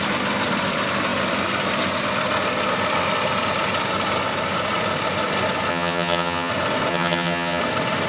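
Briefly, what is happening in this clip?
Semi truck's diesel engine idling with a steady, even hum.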